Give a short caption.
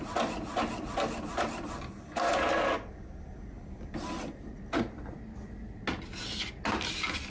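Epson L3160 inkjet printer printing a photo.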